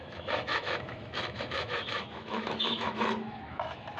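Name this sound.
hacksaw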